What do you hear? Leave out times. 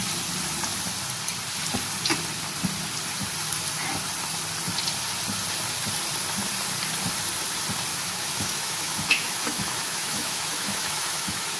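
Nacho chip triangles of corn dough deep-frying in hot oil in a kadhai on low heat: a steady sizzle. A few sharp knocks of a metal spoon against the pan come through it.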